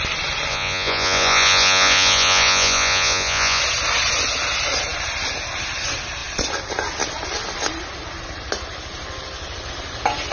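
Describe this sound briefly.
Mustard and ginger spice paste with turmeric sizzling and bubbling in an aluminium kadhai over a fire.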